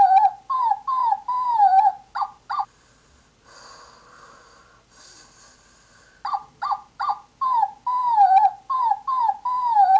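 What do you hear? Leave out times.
A dog yipping and whimpering.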